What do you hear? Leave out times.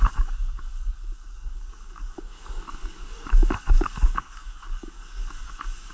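Skis running over snow with frequent irregular knocks and scrapes, over a steady low rumble of wind on the microphone.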